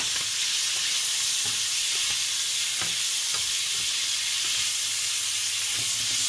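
Chicken feet, gizzards and livers sizzling steadily in oil in a nonstick frying pan while a wooden spatula stirs them, with scattered clicks of the spatula against the pan.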